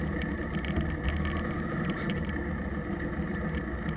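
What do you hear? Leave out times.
Motorcycle engines running at low speed as a group of motorcycles moves off, with the nearby bike's engine steady throughout.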